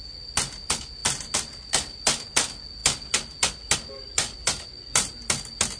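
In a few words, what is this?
bamboo strips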